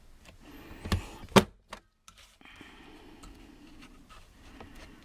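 Two sharp clacks about half a second apart, the second louder, from the plastic punch of a Stampin' Up Gift Bag Punch Board cutting through cardstock; then paper rustling and sliding on the board as the cardstock octagon is turned and lined up for the next punch.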